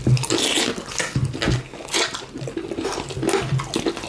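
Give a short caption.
Wet, sticky eating sounds from two people eating fufu and slimy okra soup with chicken by hand: a dense, irregular run of chewing, lip-smacking and squelching.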